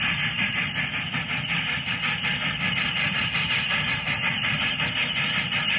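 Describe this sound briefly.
Narrow-gauge train running.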